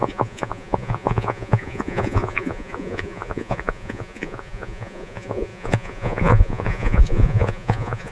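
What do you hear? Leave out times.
Muffled underwater sound heard through a camera's waterproof housing: water sloshing and gurgling.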